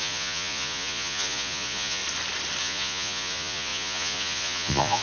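Sliced bell peppers and onions sizzling steadily in hot sesame oil in a wok, with a brief louder sound about five seconds in.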